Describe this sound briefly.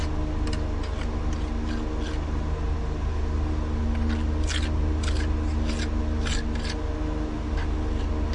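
Narrow steel tuckpointing tool scraping and clicking against mortar and concrete block as mortar is packed off a trowel into the block joints.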